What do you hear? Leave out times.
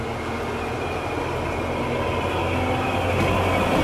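KiHa 20 diesel railcar's engine running as the car rolls slowly alongside, a low drone growing steadily louder as it comes close.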